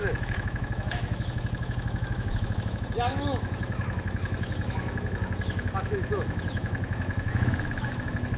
Patmos, Skala, Griechenland - Seitengasse
Sonntag nachmittag, es ist heiss.
Juni 2002
Skala, Greece, 1 June 2002